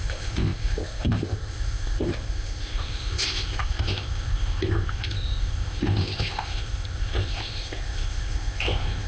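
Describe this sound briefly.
Small waves slapping and splashing against a boat's hull at irregular intervals, with wind rumbling on the microphone.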